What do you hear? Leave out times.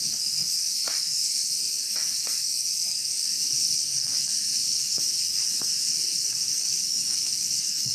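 Loud, steady high-pitched chorus of summer insects, with scattered footsteps and light knocks of camp gear being handled.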